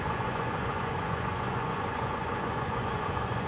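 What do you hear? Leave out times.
Steady background hum of distant traffic.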